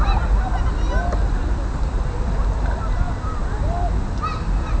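Geese honking on a pond: many short calls scattered through, over a steady low rumble.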